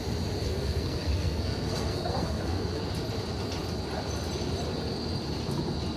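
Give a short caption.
Melbourne E-class electric tram rolling past close by on street track.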